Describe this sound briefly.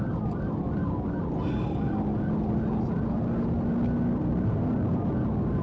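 Police cruiser's siren on a rapid yelp.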